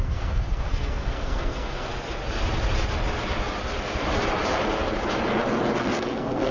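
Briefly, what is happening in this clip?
Formation flyby of an F/A-18F Super Hornet, with its twin turbofan jets, and two F4U Corsairs, with their radial piston engines and propellers.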